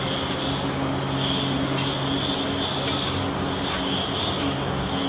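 Insects calling steadily in the background: a continuous high trill, with a lower chirping band that pulses about once a second, over a low steady hum. A few faint clicks come as fish pieces are set into the clay pot.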